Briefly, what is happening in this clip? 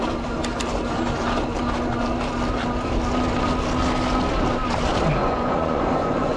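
Aventon Aventure fat-tire e-bike's rear hub motor giving a steady whine under power on a climb, over the rushing noise of the fat tyres rolling through fresh snow and wind. A few light clicks sound through it.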